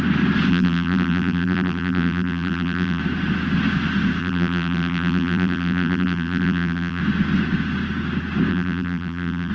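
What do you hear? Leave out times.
Strong wind buffeting an outdoor camera microphone: a loud, continuous rushing rumble with a thin steady high tone running through it.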